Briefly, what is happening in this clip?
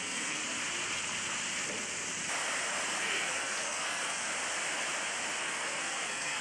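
Loud, steady rushing noise with no clear pitch.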